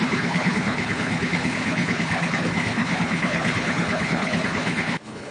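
A small engine idling steadily with a fast, even flutter, then stopping abruptly near the end.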